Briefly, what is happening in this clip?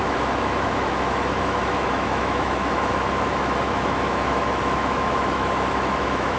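Steady drone of heavy diesel mining machinery working in the pit.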